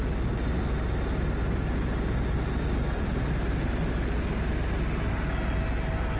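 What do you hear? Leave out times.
Tour helicopter in cruise flight heard from inside the cabin: a loud, steady rotor and engine rumble with a faint steady whine above it.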